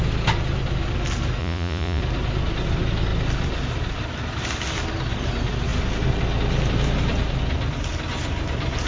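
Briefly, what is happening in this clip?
Diesel engine of a truck heavily loaded with acacia logs, running steadily under load as it climbs a steep dirt track, with a little tyre and body noise.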